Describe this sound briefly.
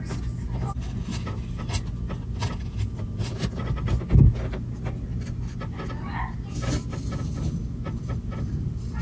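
Paper backing rustling and crackling as it is peeled and handled around an aluminium RC car chassis plate.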